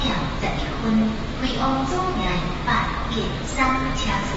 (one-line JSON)
{"title": "Taipei, Taiwan - The train travels", "date": "2017-01-17 09:02:00", "description": "Walking in the station platform, The train travels, Station Message Broadcast", "latitude": "25.05", "longitude": "121.52", "altitude": "19", "timezone": "GMT+1"}